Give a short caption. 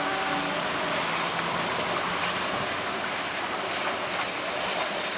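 Passenger train coaches running on the rails as the train moves away around a curve: a steady rumble and rattle of wheels on track.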